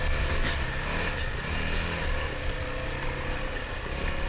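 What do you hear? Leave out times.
Dirt bike engine running while riding a trail, its pitch rising and falling with the throttle, under wind noise on the helmet-mounted microphone.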